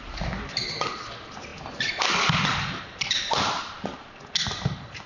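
Badminton rally in a large hall: sharp racket strikes on the shuttlecock and short squeaks of players' shoes on the court mat. A louder burst of noise comes about two seconds in and lasts about a second.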